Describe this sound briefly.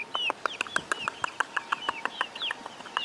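Young chickens peeping with short, high, hooked chirps throughout.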